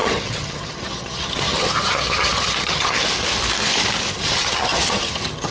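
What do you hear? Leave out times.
Plastic packaging crinkling and rustling as a clear plastic bag and a courier poly mailer are handled.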